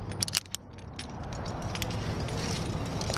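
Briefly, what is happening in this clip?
Carabiners and quickdraws on a climber's harness clinking and jingling as he moves and clips gear, over rustling handling noise.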